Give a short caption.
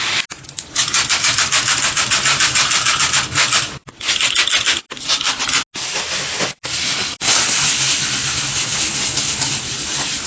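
Wiping and rubbing with a paper towel and cloth on hard surfaces, broken by abrupt cuts.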